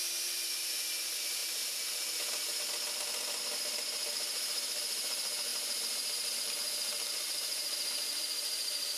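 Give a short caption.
Cordless drill boring through a steel exhaust downpipe, opening out a pilot hole to a larger size.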